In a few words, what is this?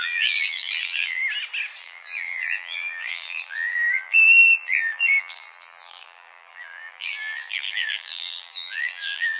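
bird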